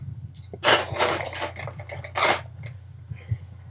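3D-printed PLA trimmer comb attachments clattering in a plastic bin as a hand rummages through them: a few short rattling bursts.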